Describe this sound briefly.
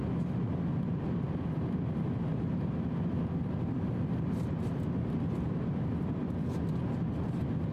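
Steady cabin drone of an Airbus A350-900 at cruise altitude: the Rolls-Royce Trent XWB engines and the airflow over the fuselage, heard from inside the passenger cabin as an even, deep rushing with a faint steady hum over it.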